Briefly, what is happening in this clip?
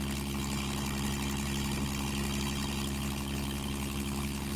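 Spitfire Mk XIV's Rolls-Royce Griffon V12 aero engine running steadily on the ground, its note even and unchanging throughout.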